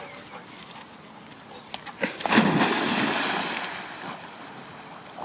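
Dog jumping into water from the bank: one big splash about two and a half seconds in, with the churned water fading over the next second or so as it swims off.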